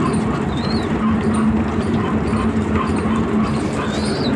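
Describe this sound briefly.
A flock of domestic pigeons feeding on scattered grain: a low, wavering cooing runs throughout, with light pecking clicks.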